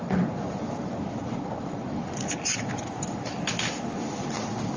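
Cut pieces of honeycomb cardboard handled and set down: a light knock just after the start, then a few crisp scraping snaps in the middle, the loudest about halfway through, over a steady low hum.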